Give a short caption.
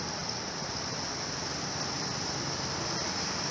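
Edible-nest swiftlets twittering: a dense, steady high-pitched chirring that never lets up, over a background hiss.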